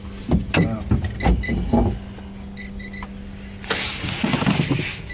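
Handling of a bait pot on a boat deck: a few short knocks and clinks, then a rustle lasting about a second, over a faint steady hum.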